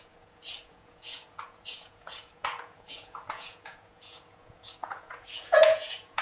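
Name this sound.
vegetable peeler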